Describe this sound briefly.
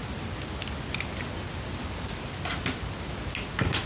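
Plastic Lego bricks clicking and snapping as pieces are pressed together and fitted by hand: faint, scattered sharp clicks.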